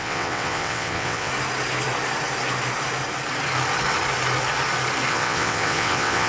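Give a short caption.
Motor-driven 3D-printed plastic model of a Ford flathead V8 running steadily.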